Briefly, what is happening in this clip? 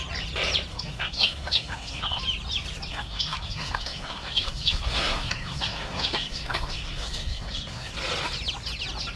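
Flock of chickens and roosters feeding on scattered corn, clucking and chirping busily.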